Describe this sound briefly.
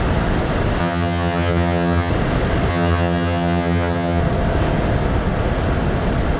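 The twin-turbo V6 of a 2022 Toyota Tundra TRD Pro, heard from a microphone under the hood with the stock air filter in normal drive mode.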